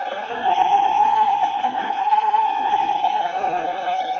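Whine of an FPV freestyle quadcopter's brushless motors (iFlight Xing 2206 2750kv) spinning Ethix S3 propellers, picked up by the camera on board the drone. The pitch stays high and drifts slightly up and down as the throttle changes.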